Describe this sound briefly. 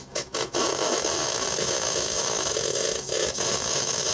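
MIG welding arc with solid wire laying a quarter-inch tack weld on steel pipe.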